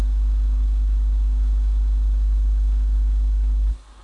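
A loud, steady low-pitched hum with a few fainter higher tones above it, unchanging throughout, that cuts off abruptly near the end.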